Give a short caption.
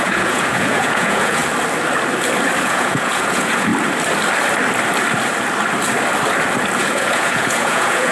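Pool water splashing from a swimmer's front crawl: a continuous churning wash with frequent irregular slaps as the arms enter the water and the legs kick.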